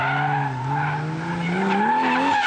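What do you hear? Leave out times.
Drift car sliding through a corner.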